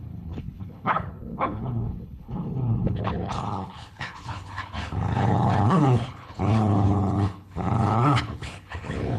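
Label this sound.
dog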